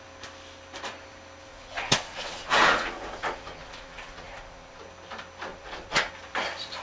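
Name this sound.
inspection camera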